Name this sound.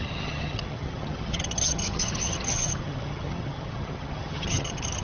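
fishing reel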